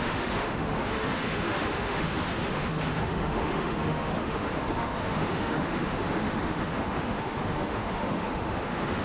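Wind buffeting the microphone over the steady rumble of a convoy of tarp-covered light trucks driving past on the road.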